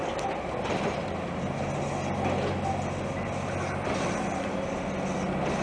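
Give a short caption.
KiHa 261 series diesel express railcar running at speed, heard from the front of the leading car: a steady diesel engine drone under the clack of wheels over rail joints.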